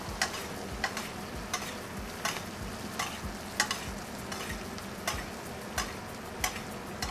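Chicken frying in melted butter with garlic and herbs, a steady sizzle, while a metal spoon bastes it and clinks against the skillet about every two thirds of a second. This is butter-basting.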